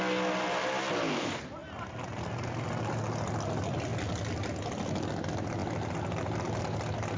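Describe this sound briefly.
Drag race car V8s at a drag strip. First a race car's engine revs up and is held high through a burnout. After a cut, an engine rumbles at low revs while the car rolls past.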